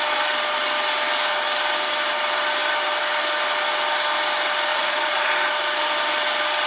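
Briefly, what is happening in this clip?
Metal lathe running under power feed while its tool takes a dry cut, with no cutting oil, along an aluminium bar: a steady whine with a held tone, even in level throughout.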